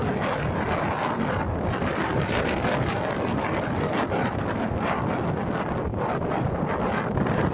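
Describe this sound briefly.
Strong gusty wind buffeting the microphone: a loud, continuous rushing rumble.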